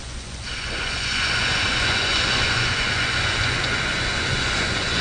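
Calm Pacific surf washing up a beach: a hiss of a small wave running up the shore starts about a second in and swells slightly toward the end, over a low rumble of the sea and wind.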